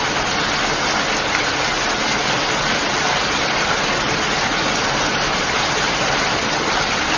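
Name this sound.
rain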